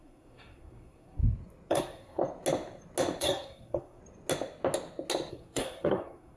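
A metal spoon clinking against a small glass bowl, about a dozen sharp taps over some four seconds, while it stirs starch into water to make a thickening slurry. A soft thump comes just before the clinking starts.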